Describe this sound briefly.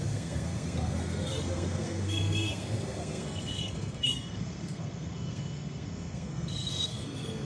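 Road traffic with repeated short toots of vehicle horns, under a person talking.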